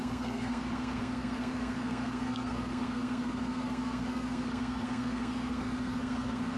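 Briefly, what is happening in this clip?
A steady low mechanical hum, like a running motor.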